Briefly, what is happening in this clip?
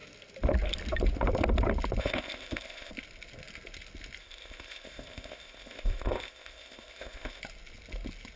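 Muffled underwater water noise and bumps against an action camera's waterproof housing during a spearfishing dive.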